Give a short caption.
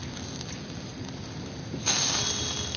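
Juices from a whole chicken roasting over a charcoal fire sizzling on the hot coals.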